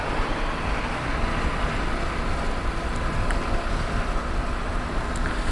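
Motorcycle riding at speed: a steady rush of wind over the rider's microphone mixed with engine and road noise.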